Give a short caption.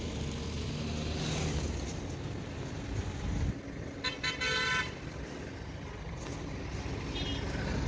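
Street traffic: engines of passing vehicles running.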